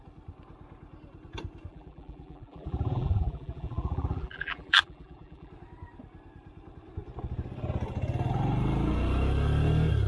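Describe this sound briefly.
Skygo Boss 150 motorcycle's engine running at low revs.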